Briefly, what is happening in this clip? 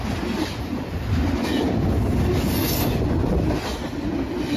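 Double-stack intermodal freight cars rolling past at speed: steel wheels clacking over rail joints in repeating groups over a heavy rumble.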